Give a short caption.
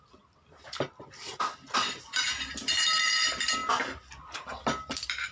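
Metal fork and spoon clinking and scraping against a plate of rice and pork during a meal, in irregular short clicks.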